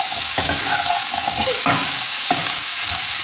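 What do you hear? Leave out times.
Jackfruit-seed slices and grated coconut frying in a non-stick kadai with a steady sizzle, while a spoon stirs and scrapes them around the pan in several separate strokes.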